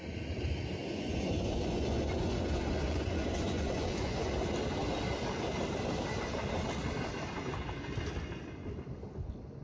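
Queensland Rail's Westlander, a diesel locomotive hauling passenger carriages, passing close by: heavy rumble and clickety-clack of carriage wheels on the rails. It swells about half a second in and fades near the end as the last carriage draws away.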